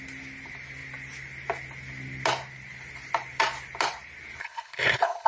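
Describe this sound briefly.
Plastic housing parts of a handheld vacuum being handled and shifted during disassembly: scattered clicks and knocks.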